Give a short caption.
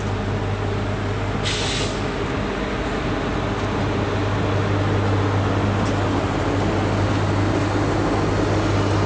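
SNCF BB 22200 electric locomotive pulling a Corail Intercités train slowly out of the station, its motors and cooling fans making a steady hum that grows louder as it goes.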